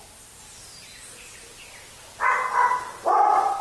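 A dog giving two short, pitched barks close together near the end, after a couple of seconds of near silence.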